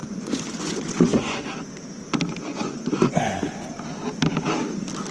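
Irregular knocks, clicks and scrapes of fishing gear being handled against a plastic kayak hull.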